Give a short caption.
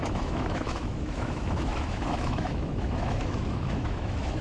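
Wind buffeting the microphone of a camera riding on a fast-moving mountain bike, with steady rattling and knocks from the bike and tyres over rough ground.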